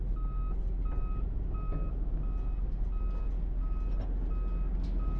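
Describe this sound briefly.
Big tractor's diesel engine running as it reverses a loaded-size grain chaser bin.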